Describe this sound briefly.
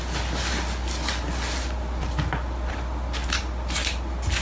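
Arc'teryx Pack Shelter rain cover rustling in a string of short, quiet crinkles as it is tugged and settled over a backpack.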